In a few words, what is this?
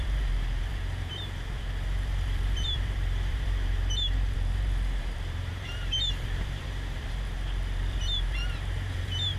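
gull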